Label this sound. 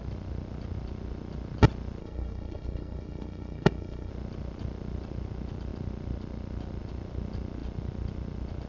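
plastic bucket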